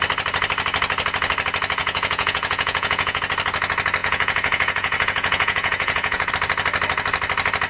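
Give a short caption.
A small boat engine running steadily: a rapid, even chugging of closely spaced knocks that never changes pace.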